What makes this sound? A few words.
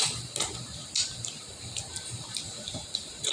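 crab shell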